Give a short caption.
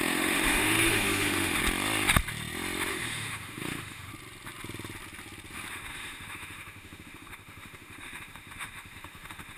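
Dirt bike engine running at low revs on a rough trail, with rattles and knocks from the bike over the ground.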